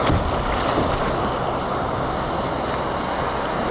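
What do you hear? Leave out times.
Ocean surf rushing and breaking around kayaks in the shore break, with wind buffeting the microphone.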